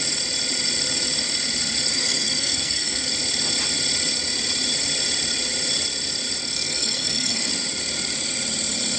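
Small model dynamo running as a two-pole DC motor on 3 volts from batteries: a steady high whine with many overtones at an even speed.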